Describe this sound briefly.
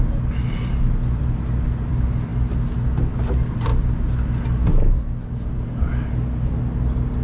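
Three bursts of hissing spray from a hand-held nozzle worked around an open rooftop RV air-conditioner.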